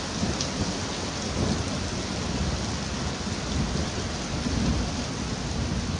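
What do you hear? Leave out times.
Heavy rain hissing steadily.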